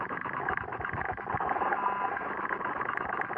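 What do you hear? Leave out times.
Steady muffled underwater noise picked up by a submerged camera, with a few faint clicks.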